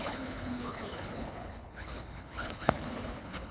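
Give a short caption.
Radio-controlled monster truck's motor whining, its pitch rising and falling over and over as the truck speeds up and slows down.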